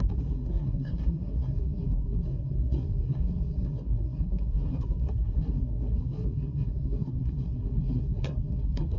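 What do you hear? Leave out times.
Steady low drone of a B-52 bomber's engines heard from inside the cockpit.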